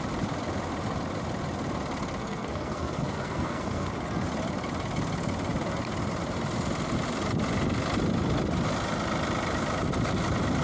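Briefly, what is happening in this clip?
Ford tractor engine running as the tractor moves off pulling a mounted plough.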